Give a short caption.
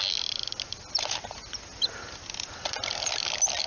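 Outdoor ambience by a pond: a small bird chirping in short, high repeated notes.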